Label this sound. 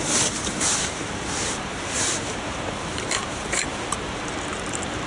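thermos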